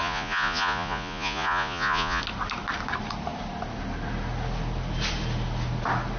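Metal spoon clinking and scraping against a small glass bowl while stirring a thick masala marinade paste: a quick, irregular run of clicks that stops about three and a half seconds in, with one more tap near the end.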